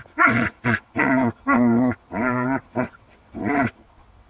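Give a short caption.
Dogs play-fighting.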